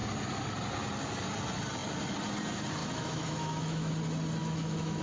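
Diesel engine of a heavy container semi-truck (tractor unit hauling a container trailer) running as it drives slowly by, with a loud steady rush of traffic noise. A steadier low engine hum comes in about halfway through.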